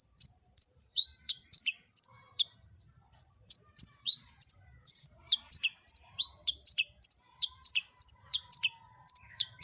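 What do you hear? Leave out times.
Male purple-throated sunbird (kolibri ninja) singing.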